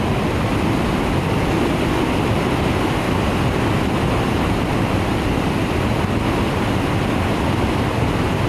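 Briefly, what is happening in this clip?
Steady rush of airflow over a wing-mounted camera on a flexwing microlight trike in flight, with the drone of its engine and pusher propeller underneath.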